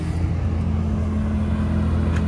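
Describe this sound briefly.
A car engine idling close by, at a steady, even pitch throughout.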